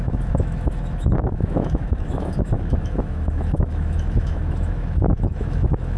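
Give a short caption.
4x4 vehicle engine running steadily as it drives over a rough gravel track, with frequent irregular knocks and rattles from the body jolting over the ruts.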